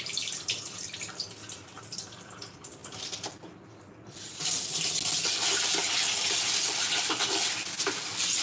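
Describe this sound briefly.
Kitchen tap running into the sink with water splashing.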